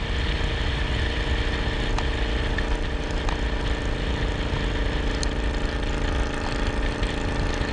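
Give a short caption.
Cruiser motorcycle engine running steadily at road speed, heard from a handlebar-mounted camera, with heavy wind rumble on the microphone.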